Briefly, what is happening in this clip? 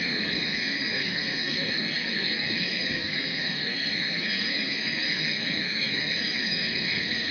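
Dense night chorus of crickets and other insects: several layers of steady high buzzing and trilling.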